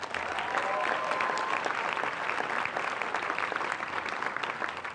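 Large crowd applauding: a dense, steady clatter of many hands clapping that swells in the first second and eases off slightly toward the end.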